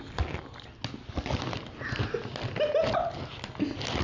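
Smartfood popcorn bag crinkling as a hand rummages in it, with scattered small crunches of popcorn, and a short vocal sound about three seconds in.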